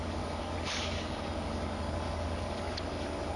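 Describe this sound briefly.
Bass boat's motor running with a steady hum, with a few sharp clicks over it.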